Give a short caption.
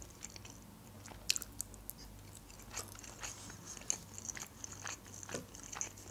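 Close-miked chewing of food: soft wet mouth clicks and small crunches at an uneven pace.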